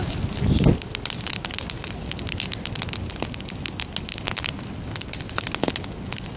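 A bonfire of painted canvases and their wooden frames crackling, with dense irregular snaps and pops throughout.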